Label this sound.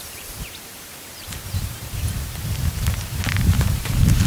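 wind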